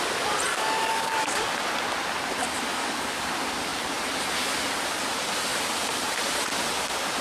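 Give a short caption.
Steady rushing outdoor noise, much like wind on the microphone.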